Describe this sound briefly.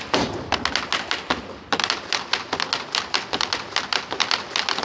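Rapid, rhythmic clacking and stomping on a wooden stage floor from a boleadoras routine.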